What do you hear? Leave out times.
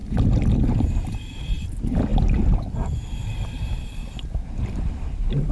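Diver breathing underwater through a regulator.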